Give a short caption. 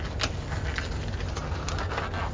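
Blue nitrile glove being pulled onto a hand: scattered small crackles and snaps of the rubber, over a steady low hum.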